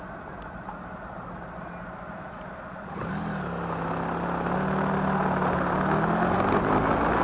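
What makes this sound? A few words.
motorcycle engine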